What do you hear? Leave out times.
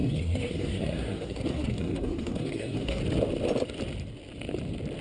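Mountain bike rolling fast downhill on a dirt trail, heard from a chest-mounted GoPro.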